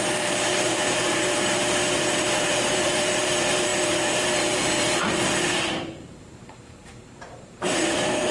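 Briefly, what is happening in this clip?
Ammco bench brake lathe running steadily with a constant hum and whine while its cutting bits take a fast pass across a brake rotor, removing metal.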